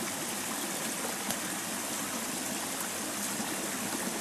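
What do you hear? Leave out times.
Shallow rocky stream running and splashing over stones, a steady rush.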